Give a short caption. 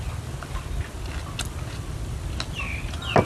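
A person eating with the fingers: quiet chewing and small mouth and lip clicks.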